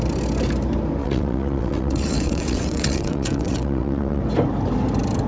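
Big-game lever-drag fishing reel being cranked hard under load against a hooked bluefin tuna: a mechanical grinding of gears with irregular clicks, over the steady low rumble of the boat's running engine.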